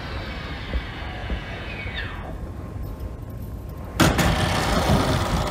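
Mostly near silence. About one and a half seconds in, a faint whine falls quickly in pitch: the Racerstar BR1103B micro brushless motor and its propeller spinning down as the throttle is cut. A faint steady hiss starts suddenly about three and a half seconds in.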